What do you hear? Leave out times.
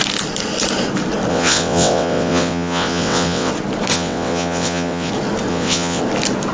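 Crumpled aluminium foil being pressed and stuffed into the nose of a wire-frame deer skull.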